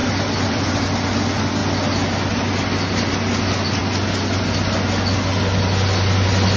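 Heavy-duty wheat cleaning and grinding machine running steadily: a constant low motor hum under a dense rushing noise, growing slightly louder near the end.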